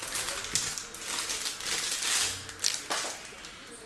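Trading cards being handled by hand on a table mat: irregular rustling and scraping as cards slide against each other and the mat, with a few light clicks.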